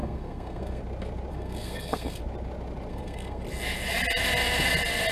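Big-game fishing reel whirring under load with a bluefin tuna on the line, much louder from about four seconds in, over the low steady hum of the boat's engine.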